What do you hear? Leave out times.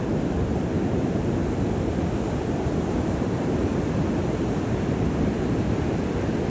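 Ocean surf breaking on the beach, a steady even roar, with wind buffeting the microphone.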